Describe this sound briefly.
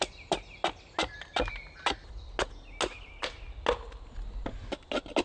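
Small single-bevel axe chopping and trimming the edge of a green ash shingle held upright on a chopping block.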